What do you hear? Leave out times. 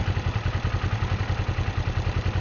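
Kawasaki Ninja 250's parallel-twin engine idling steadily at a stop.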